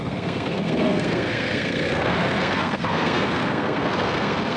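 Motorcycle engine running, with a short dip in level about three seconds in.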